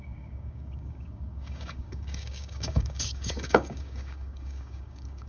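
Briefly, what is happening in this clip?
Handling noise from a phone being swung about.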